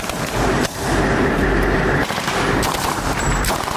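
About four separate gunshot cracks of blank rounds over a steady, loud rush of noise.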